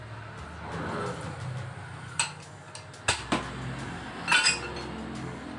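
A few sharp metallic clinks and knocks of car parts and tools being handled in a workshop, the loudest cluster near the end, over a low steady hum.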